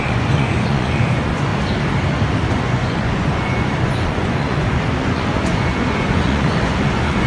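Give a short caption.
Continuous city road traffic: many vehicles running at once, making a steady low rumble with no single event standing out.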